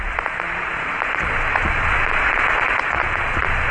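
Radio static on the Apollo air-to-ground voice link between transmissions: a steady, band-limited hiss full of crackles and clicks over a low hum. It is the noise of a weak or dropping signal, taken for the link breaking lock.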